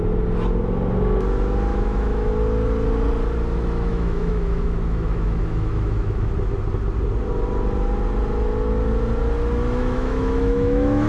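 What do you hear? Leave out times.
2008 Corvette Z06's 7.0-litre LS7 V8 heard from inside the cabin on the move, its engine note climbing and dropping back several times as the car accelerates through the gears, over a steady road rumble.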